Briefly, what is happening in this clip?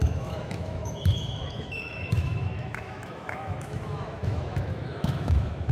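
Indoor volleyball being played on a hardwood court: the ball is struck and hits the floor with sharp smacks, and sneakers give short squeaks on the wood, with players' voices in the background.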